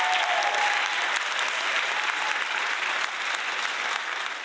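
A small crowd applauding, many hands clapping, slowly getting quieter and then cutting off suddenly near the end.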